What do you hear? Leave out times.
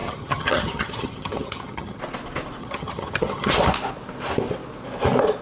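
A cardboard shipping box and its paperwork being handled and opened: scattered rustles with a handful of short knocks and clicks.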